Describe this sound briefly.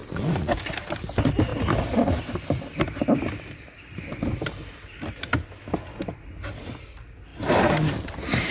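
Close hand-handling noise while working on the blower motor housing under a car's dashboard: scattered clicks, taps and rustles of plastic parts.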